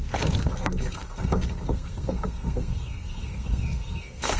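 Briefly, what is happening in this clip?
Sounds from a kayak while a bass is played on a bent rod.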